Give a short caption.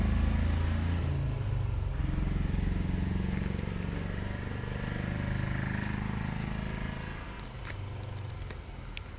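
A motor vehicle's engine running nearby, its pitch shifting up and down as it revs.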